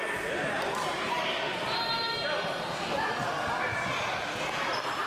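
Indistinct talking of several people in a large, echoing gymnasium, with a few light thumps.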